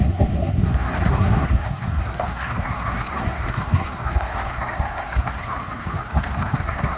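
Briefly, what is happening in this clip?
Water rushing and gurgling past the stern of a moving boat, with wind rumbling on the microphone.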